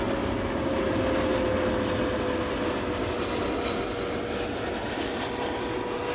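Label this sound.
jet airliner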